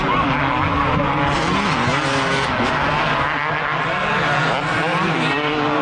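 Several motocross bikes running on the track, their engines revving up and down as they ride and jump. Their pitches overlap and rise and fall continuously.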